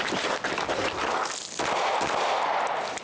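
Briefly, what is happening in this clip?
Airsoft gun firing a string of sharp shots during a timed drill, mixed with a loud rushing noise.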